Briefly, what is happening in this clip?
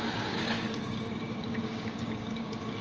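Deckel FP2A milling machine running, its horizontal spindle turning an M24 tap as it backs out of a freshly cut thread: a steady machine hum with a whine.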